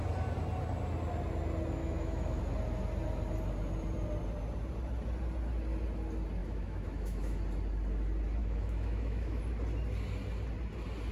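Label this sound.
train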